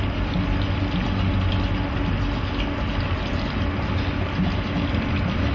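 Steady hiss over a low hum from parked electric locomotives standing powered up in a depot.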